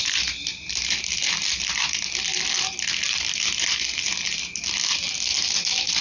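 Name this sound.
plastic bag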